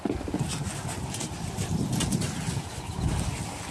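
Low, muffled thuds and shuffling of footsteps moving through deep snow, with handling noise on the recording phone.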